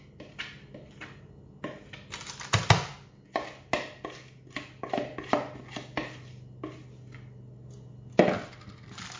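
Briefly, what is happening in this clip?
Spatula scraping thick cake batter out of a mixing bowl into a paper-lined loaf tin: a string of irregular scrapes and soft taps over a low steady hum.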